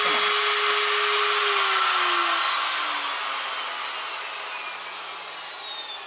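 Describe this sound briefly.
Kress router motor, used as a CNC spindle, running free at about 24,000 RPM. It winds up quickly to a loud, steady whine over a harsh, high rushing noise.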